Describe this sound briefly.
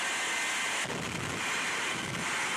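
Shockwave jet truck's three Pratt & Whitney J34 turbojets running at full power with afterburners lit.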